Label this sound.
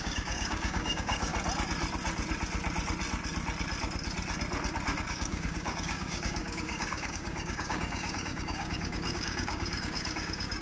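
engine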